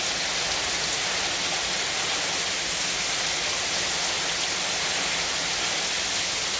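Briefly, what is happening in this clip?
Hurricane downpour: heavy rain falling steadily as a dense hiss on pavement and lawn.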